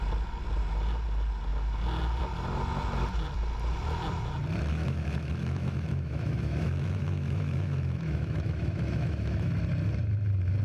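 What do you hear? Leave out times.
KTM 1190 Adventure R's V-twin engine pulling through deep sand, its revs rising and falling several times as the throttle is worked.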